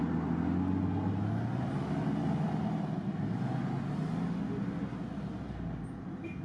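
Off-road SUV engine working under load as the vehicle drives through deep muddy ruts. Its note rises and falls with the throttle and grows fainter as it pulls away.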